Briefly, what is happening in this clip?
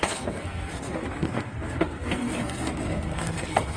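A cardboard box being cut along its packing tape and pulled open by hand: a string of sharp scrapes, clicks and rips of tape and cardboard, over a low steady hum.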